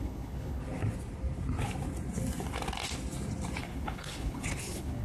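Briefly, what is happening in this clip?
Glossy paper pages of a printed catalogue rustling and flipping as they are turned by hand, in several short rustles and light clicks.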